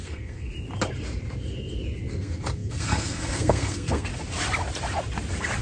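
Footsteps on dirt and dry leaf litter, then close rustling and crunching from about two and a half seconds in as the tent canvas is handled. A bird calls faintly twice early on.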